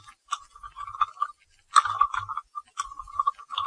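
Typing on a computer keyboard: a faint run of irregular keystroke clicks with brief pauses between groups.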